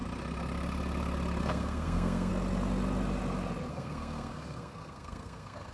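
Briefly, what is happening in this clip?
JCB backhoe loader's diesel engine revving up under load and easing back toward idle several times as the front loader bucket pushes and scoops soil and rocks.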